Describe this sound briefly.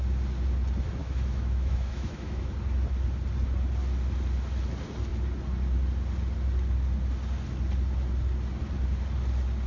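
A boat's engine running steadily under way, a deep constant rumble, with wind buffeting the microphone and water washing past the hull.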